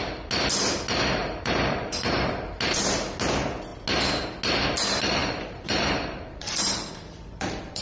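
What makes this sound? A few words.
hammer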